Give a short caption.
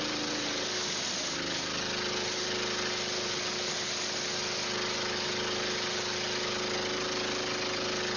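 High-pressure water hissing from a 14-inch spinning surface cleaner as it is pushed over concrete, over the steady hum of the pressure washer.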